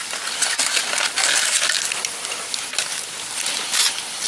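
Aluminium foil crinkling and ticking on a grill over hot coals as a foil packet of melting resin is handled, with irregular sharp crackles scattered through.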